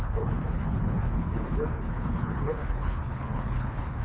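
Steady low rumble of wind buffeting the microphone, with a few faint high chirps between two and three seconds in.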